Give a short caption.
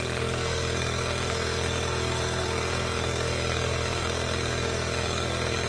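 An electric compressor nebulizer running continuously, its compressor giving a steady, unchanging hum with many even overtones.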